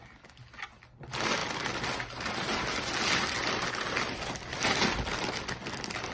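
Plastic poly mailer bag crinkling and rustling continuously as it is handled and pulled at to open it, starting about one and a half seconds in.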